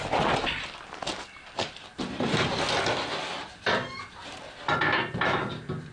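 A hard plastic ski widener being handled and pressed onto a snowmobile ski: irregular knocks and clatter, a scraping stretch of plastic against plastic and metal in the middle, and several sharp clicks in the second half.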